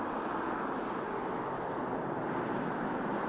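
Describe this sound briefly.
Boeing 737-800 jet engines (CFM56-7B turbofans) giving a steady rushing noise as the airliner comes in to land.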